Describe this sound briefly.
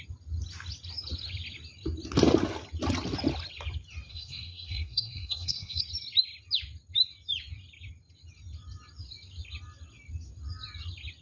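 Many small birds chirping and calling continuously, over a low rumble.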